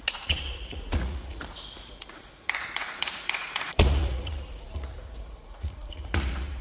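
Table tennis rally: the ball clicks sharply off the rackets and table about every half second, with dull footfall thuds underneath and a heavier thud about four seconds in.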